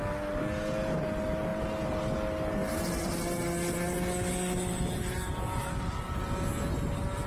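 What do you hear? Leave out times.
Radio-controlled model airplane engine and propeller running in flight.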